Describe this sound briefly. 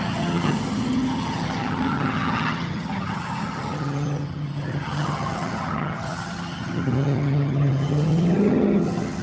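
Ford Focus RS Mk1's turbocharged 2.0-litre four-cylinder engine revving up and dropping back again and again as the car accelerates, shifts and brakes, with bursts of tyre squeal through the corners.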